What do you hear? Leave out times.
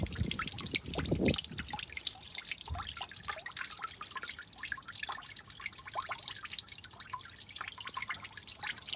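Coolant trickling and dripping out of the water pump flange, cracked open from the block of a VW 2.8 V6 engine to drain the cooling system, spattering into a bucket below.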